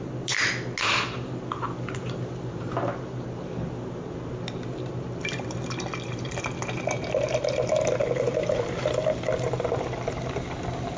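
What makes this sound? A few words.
soda pouring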